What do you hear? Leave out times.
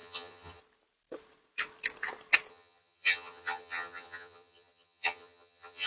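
Close-miked wet chewing and smacking on a spicy braised pig trotter, in five bursts of clicks and squelches separated by short silences.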